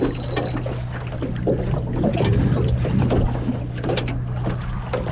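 Small waves slapping against the hull of an aluminium dinghy, with scattered light knocks and a steady low hum throughout.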